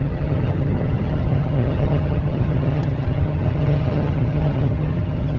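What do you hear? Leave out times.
Steady low rumble of a roll-on/roll-off ferry's engines heard on board while under way.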